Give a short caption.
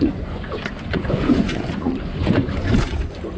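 Fishing boat under way on the river.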